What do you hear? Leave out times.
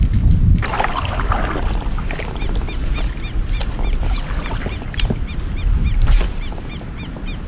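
Small animals chirping: a rapid, evenly repeated series of high chirps runs through, over a low rumble.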